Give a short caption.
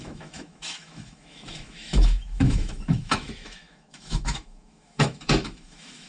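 Irregular knocks and clunks of a truck cab's floor panel being worked loose and lifted out.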